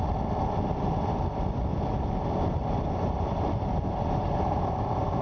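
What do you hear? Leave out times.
Motorcycle cruising at a steady highway speed: the engine runs evenly under the rush of wind and road noise, with no change in pace throughout.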